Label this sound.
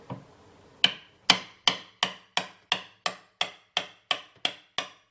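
hammer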